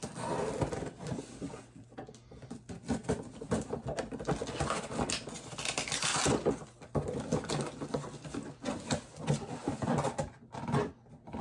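Scissors snipping and scraping through packing tape on a cardboard box, with rustling and crinkling of cardboard and a paper bag as it is pulled open. A loud sharp knock about a second before the end.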